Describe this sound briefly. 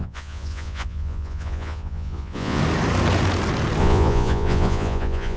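Knocks and scrapes of a wooden ramp being handled at a pickup's tailgate, in short cut-together bits.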